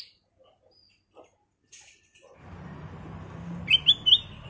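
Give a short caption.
Black-crested bulbul (kutilang emas) calling in short bursts.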